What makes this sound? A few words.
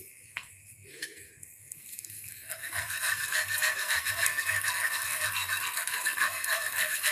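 whisk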